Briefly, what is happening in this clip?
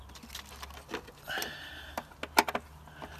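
Scattered metal clicks and clinks from a socket wrench and loose metal parts as a car's wiper motor and linkage are worked back into place by hand.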